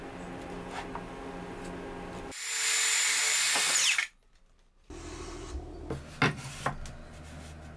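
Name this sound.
power tool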